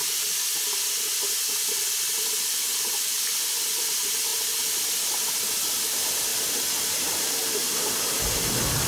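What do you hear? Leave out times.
Tap water running steadily into a bathroom sink, with a few small splashes or knocks along the way.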